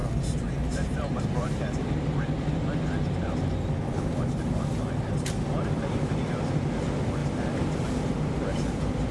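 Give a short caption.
Steady engine and tyre rumble heard inside a moving car, with a faint voice underneath.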